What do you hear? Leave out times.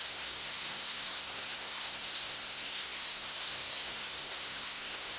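INGCO angle grinder grinding metal.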